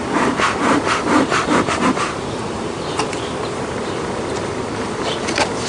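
Honey bees humming steadily over the open top bars of a hive. Rapid rustling and rubbing fill the first two seconds, then a single sharp knock comes near the end as the wooden inner cover is lowered onto the hive.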